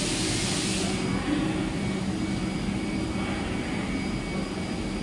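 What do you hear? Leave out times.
Steady, loud rush of equipment cooling fans in a room of UPS and electrical panels, over a low electrical hum with a few steady tones.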